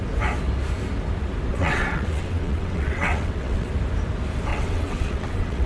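A man breathing out hard in short bursts, about one every second and a half, in time with barbell bench press reps, over a steady low hum.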